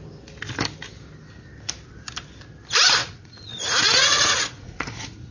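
Power drill with a screwdriver bit run in two short bursts, a brief one about three seconds in and a slightly longer one just after, its motor whine rising and falling as it backs a housing screw out of a Makita angle grinder. A few light knocks come before it.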